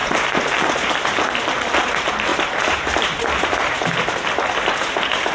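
Spectators applauding steadily, many hands clapping at once, as a badminton match ends.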